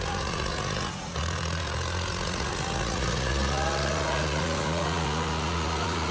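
Diesel engines of a John Deere 5310 and a Swaraj 855 tractor running hard under full load as the two tractors, hitched back to back, pull against each other. It is a steady, loud engine drone with a brief dip about a second in.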